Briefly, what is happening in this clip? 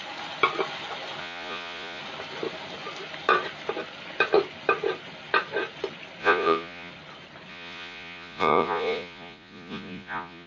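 Soaked chana dal poured into a hot non-stick kadhai of tomato-onion masala, sizzling in the oil, the sizzle slowly dying down. Over it come a string of sharp clicks and knocks of a spatula and bowl against the pan as the dal is stirred in.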